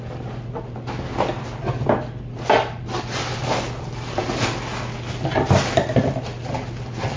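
Tissue paper rustling and crinkling as the contents of a cardboard subscription box are unpacked by hand, with a sharp knock about two and a half seconds in.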